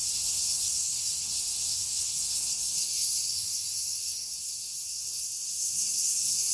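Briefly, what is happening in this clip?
Cicadas buzzing in a dense, steady chorus.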